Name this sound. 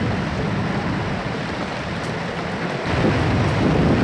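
rainstorm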